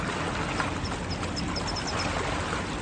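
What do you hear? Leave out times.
Water lapping and trickling gently against stones at the shoreline, a steady gurgling wash.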